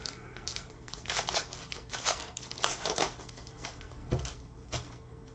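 Foil wrapper of a Panini Optic basketball card pack crinkling and tearing as it is peeled open by hand, in irregular short bursts.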